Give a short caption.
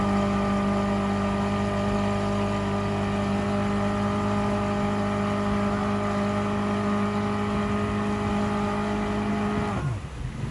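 115-horsepower outboard motor running hard at a steady pitch, with the wake rushing, while towing the dinghy at full speed.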